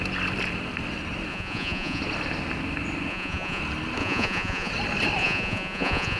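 A steady, high-pitched insect drone, with a few faint clicks scattered through it.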